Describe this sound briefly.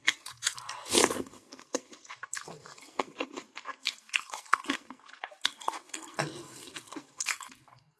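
Close-miked eating: steady chewing with wet mouth clicks and smacks, and some crunching.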